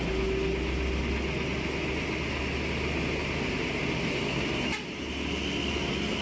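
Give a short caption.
Heavy diesel truck engines running under load as trucks climb a steep hairpin bend.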